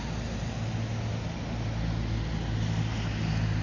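A motor vehicle engine running steadily, a low hum over a wash of road noise, swelling slightly near the end.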